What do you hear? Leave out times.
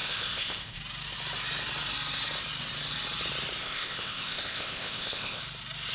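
Homemade RC model tractor running on a tiled floor.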